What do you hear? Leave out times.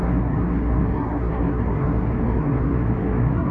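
Steady cabin noise inside an Airbus A321neo: a loud, even rush of engine and airflow noise with a low hum, holding constant with no change in pitch or level.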